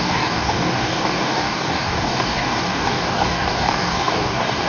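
Chicken adobo's soy-vinegar sauce simmering in a nonstick pan: a steady, quiet bubbling sizzle with faint tiny pops as the sauce reduces around the chicken.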